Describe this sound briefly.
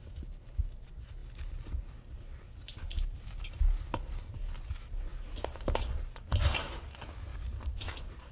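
Dry, gritty sand-and-cement clumps crushed and crumbled by hand, with loose sand rustling around the fingers: an irregular run of crunches and crackles, a few of them sharper and louder than the rest.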